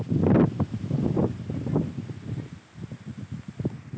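Wind gusting across a phone's microphone, a loud, uneven rumbling buffet that is strongest about half a second in and eases off after about three seconds.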